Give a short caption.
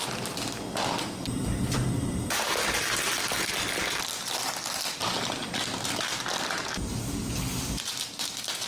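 Plastic instant-ramen packets and seasoning sachets crinkling and being torn open, in several short clips that cut in and out abruptly.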